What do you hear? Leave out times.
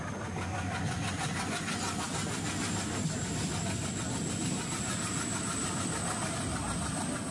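Passenger train running, heard from on board a coach: a steady rumble and clickety-clack of wheels on the rails.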